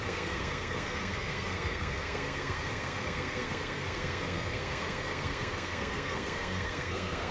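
Fire boat's engine and fire pump running steadily while the bow water monitor shoots a stream. There is a low, even drone under a constant rushing hiss of spraying water.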